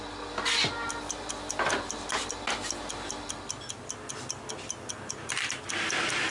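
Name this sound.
clock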